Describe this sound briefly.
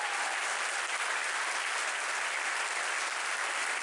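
Audience applauding steadily and loudly.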